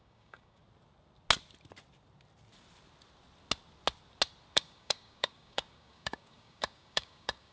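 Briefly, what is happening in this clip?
A small hatchet splitting birch logs on a chopping block.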